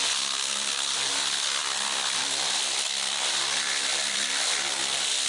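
Compressed-air blow gun blasting a steady, loud hiss of air over a flood-corroded battery pack, knocking debris loose, with a steady mechanical hum underneath.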